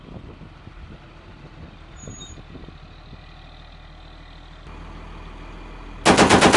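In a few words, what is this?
machine gun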